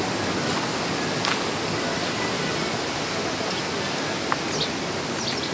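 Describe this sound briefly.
Steady rush of water pouring through a concrete irrigation canal and culvert.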